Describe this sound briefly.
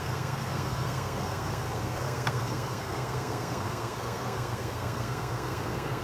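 A vehicle engine idling steadily, a constant low hum under an even hiss.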